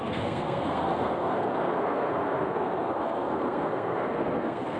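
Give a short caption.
Steady rush of wind buffeting the microphone from a moving vehicle, mixed with tyre noise on the wet road.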